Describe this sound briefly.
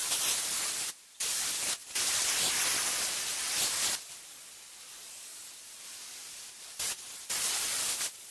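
A few faint clicks.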